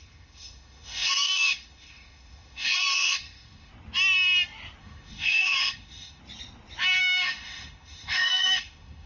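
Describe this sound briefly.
A captive parrot calling over and over.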